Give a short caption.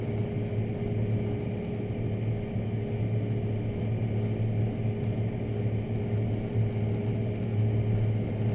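Large tractor's diesel engine running steadily, heard from inside the cab as it pulls a dirt pan.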